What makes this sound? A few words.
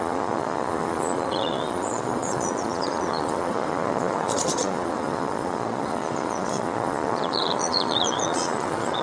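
birds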